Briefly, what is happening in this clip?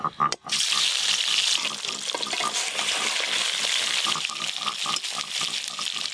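Fish pieces slid into hot oil in a wok, sizzling loudly.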